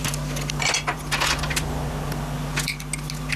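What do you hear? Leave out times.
Small metal machine parts, bolts and hand tools clinking and rattling as a small grinding machine is taken apart on a steel workbench. The sound comes as irregular clusters of light clicks and clinks over a steady low hum.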